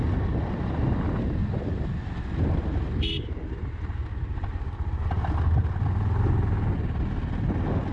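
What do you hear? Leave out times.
Motorcycle engine running steadily at low speed while riding over a rough gravel dirt road.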